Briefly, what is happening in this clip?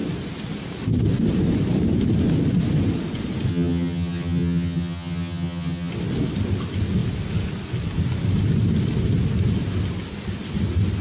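Steady rain with rolling thunder.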